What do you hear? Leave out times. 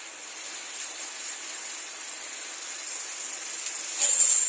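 Scissors cutting through stiff pattern paper.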